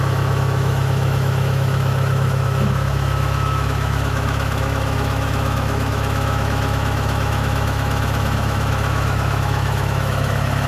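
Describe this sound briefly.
Kubota DC-70G combine harvester's diesel engine running steadily.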